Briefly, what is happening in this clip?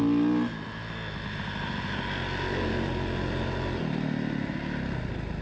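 Dirt-bike engine of a Timbersled snow bike under way, revving up and down again and again as it climbs through deep snow.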